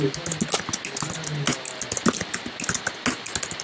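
Typing on a computer keyboard: an irregular, fast run of key clicks as code is entered.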